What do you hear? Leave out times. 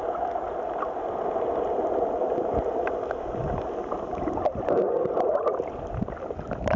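Muffled rushing and gurgling of water heard by a camera held underwater in its waterproof housing, with scattered small clicks.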